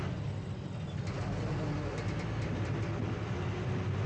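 Ashok Leyland tanker lorry's diesel engine running under way, a loud steady low rumble with road and cab noise, heard from inside the cab.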